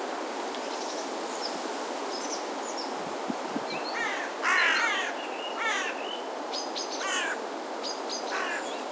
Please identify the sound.
Wind in forest with crows
In the sound recording we hear crows in the forest through which the wind blows